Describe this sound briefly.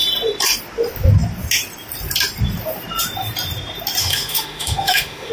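Irregular small clicks and taps of plastic and metal parts as wiring and connectors are handled inside a partly disassembled Canon LBP2900B laser printer, with a few dull knocks.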